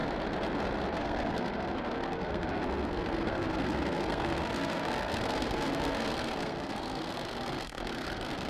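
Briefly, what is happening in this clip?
Rocket engine noise from Starship SN9's three Raptor engines during liftoff and climb.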